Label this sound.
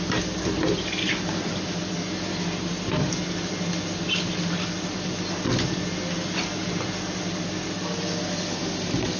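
food into pot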